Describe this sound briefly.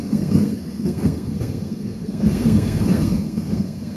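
Airliner taxiing, heard from inside the passenger cabin: a steady low rumble of jet engines and wheels rolling over the pavement, swelling and easing unevenly.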